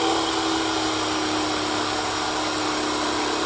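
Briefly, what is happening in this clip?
Fiolent 720 W electric jigsaw cutting through old dry wooden boards.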